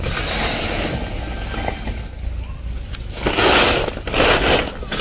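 Plastic sack rustling and crinkling as it is handled, with two louder scrunches a little past halfway through.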